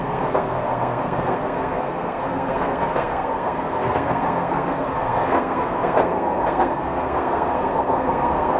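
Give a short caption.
Diesel train running along the track, heard from inside the cab: steady running and rolling noise with a steady whine, and a few clicks of the wheels over the rail joints.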